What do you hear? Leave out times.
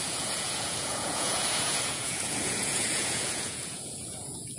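Small waves on a calm sea washing up the beach.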